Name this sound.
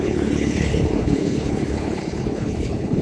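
engine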